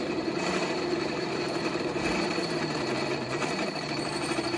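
A drill press running steadily, its bit cutting a hole through a square metal tube and throwing off metal chips.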